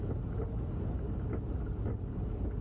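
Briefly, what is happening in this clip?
Jabiru 3300 flat-six engine of a Zenith CH 601 XL-B running at reduced power, with steady wind and airframe noise heard inside the cockpit, through the final approach and landing roll.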